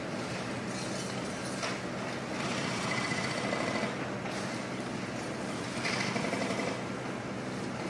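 Mini excavator's hydraulic breaker hammering a concrete floor in repeated bursts of rapid blows, over the steady running of the excavator's engine.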